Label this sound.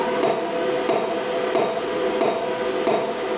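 UV disinfection robot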